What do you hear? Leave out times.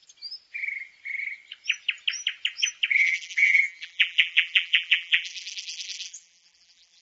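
Songbirds singing.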